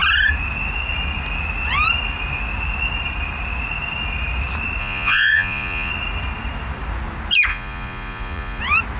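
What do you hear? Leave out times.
Caged common myna calling.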